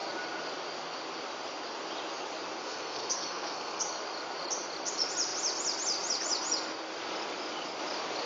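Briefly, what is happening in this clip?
Outdoor dawn ambience: a steady hum of insects.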